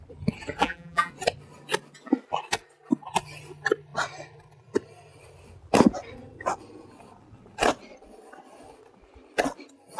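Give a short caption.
Dull hoof knife cutting and scraping at a horse's hoof sole and frog, in short, sharp strokes at irregular intervals.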